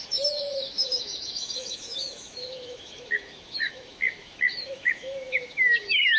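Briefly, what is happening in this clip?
Several birds chirping and singing at once, with short whistled notes and fast rattling trills, and a few low notes now and then.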